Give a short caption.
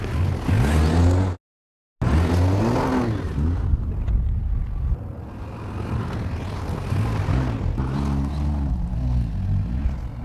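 Toyota Land Cruiser's engine revving up and down as it is driven over dirt trails, its pitch rising and falling several times.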